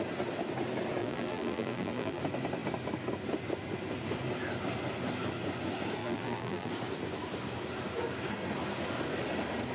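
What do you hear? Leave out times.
Loaded coal hopper cars rolling past at speed, their steel wheels clacking over the rail joints in a steady, unbroken rumble.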